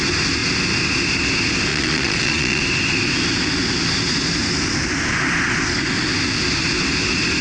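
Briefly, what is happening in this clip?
Su-25SM3 attack jet in flight, heard from an externally mounted camera: a steady rush of airflow over the aircraft with the drone of its twin turbojet engines, and a faint high whine that comes and goes.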